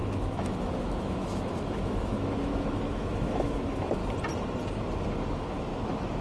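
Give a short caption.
A car driving on a sandy dirt track, heard from inside the cabin: a steady low engine and road rumble, with a few light knocks.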